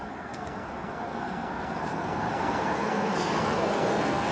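A car driving along the road toward the camera, its tyre and engine noise growing steadily louder.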